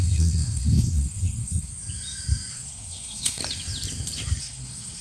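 Outdoor ambience with a steady, high insect drone. A low buffeting rumble, like wind on the microphone, is strongest in the first second and a half, and a brief cluster of bird chirps comes about three and a half seconds in.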